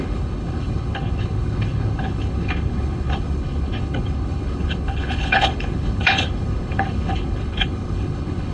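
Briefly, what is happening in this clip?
Scattered clicks and scraping as a small metal tool pries and scrapes at the mud-caked steel housing and windings of an old electric motor, dried mud crumbling off.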